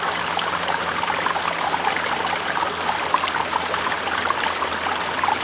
Aik Beck, Penrith, UK - Aik Beck water fall